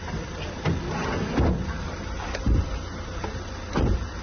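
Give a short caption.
Doors of a police van being handled and slammed shut: a series of knocks and bangs.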